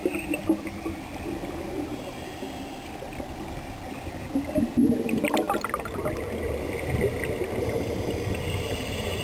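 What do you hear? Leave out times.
Underwater sound through a camera housing.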